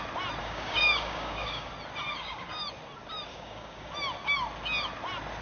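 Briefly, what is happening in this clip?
A flock of birds calling faintly: many short, arched calls, overlapping and irregular, several close together at times.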